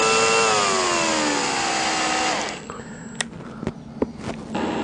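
Cordless drill-driver driving a screw into a plastic housing: its motor whine holds steady, then slows, falling in pitch, and stops about two and a half seconds in, followed by a few faint clicks.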